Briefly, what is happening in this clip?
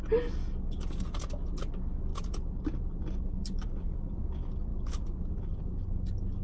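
Someone eating fast food.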